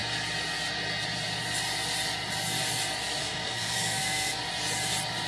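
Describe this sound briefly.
Two-blade wood copy-turning lathe running steadily, a motor hum with several steady tones.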